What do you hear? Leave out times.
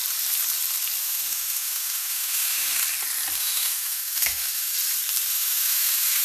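Scottona beef steaks sizzling steadily as they sear in a hot frying pan.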